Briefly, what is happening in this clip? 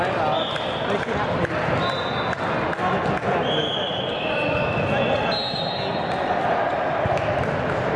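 Busy gymnasium din: many overlapping voices echoing in the hall, balls bouncing on the hardwood floor, and frequent short, high sneaker squeaks.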